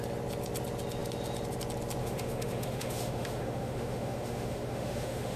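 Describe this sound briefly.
Steady hum of a running motor, with light scratches and taps scattered through it, fitting a brush dabbing resin onto a fibreglass patch.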